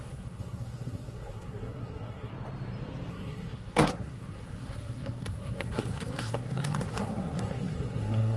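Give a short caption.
Car engine heard from inside the cabin.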